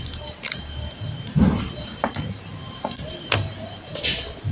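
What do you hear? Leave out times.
Irregular sharp clicks and scrapes of a small screwdriver prying the white plastic shell off a USB-A phone charger plug.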